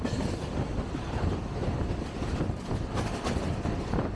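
Container freight train rolling past: a steady rumble of wagon wheels on the rails, with a few sharp clacks over rail joints a little after the middle.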